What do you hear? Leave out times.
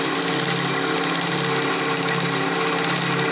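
Metal lathe running, its spindle spinning a chuck while a turning tool machines it: a steady hum that pulses evenly.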